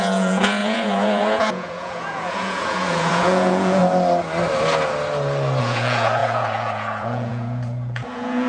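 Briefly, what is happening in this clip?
Rally car engines driven hard on a tarmac stage, revving up and dropping back again and again through gear changes. The sound comes as several separate passes, with abrupt breaks between them.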